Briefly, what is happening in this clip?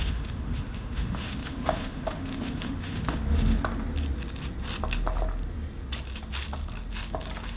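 A kitchen knife slicing kernels off an ear of corn, a dense run of crisp crackling cuts.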